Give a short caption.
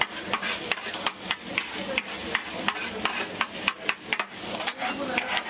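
Metal cooking utensils knocking and scraping on a hot cooking surface in quick, irregular clicks, with food sizzling underneath.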